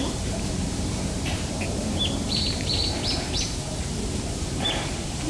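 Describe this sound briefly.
Small birds chirping.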